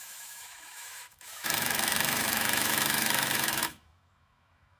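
Cordless impact driver driving a screw through the wooden stair rail into the post: a rapid hammering rattle for about two seconds, starting about one and a half seconds in and stopping abruptly.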